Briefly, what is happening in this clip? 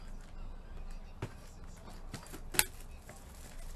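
Light handling noises of trading cards and their packaging on a table: soft scattered clicks and rustles.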